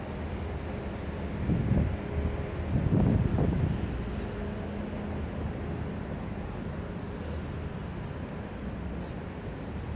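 Downtown street ambience: a steady hum of city traffic, with two louder swells of low rumbling noise about one and a half and three seconds in.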